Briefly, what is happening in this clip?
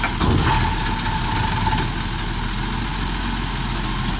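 Dump truck's engine running while its emptied bed lowers.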